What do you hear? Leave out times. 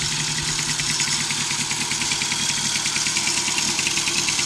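1971 Garelli Mofa 25 moped's 47 cc two-stroke single-cylinder engine idling steadily with a fast, even beat.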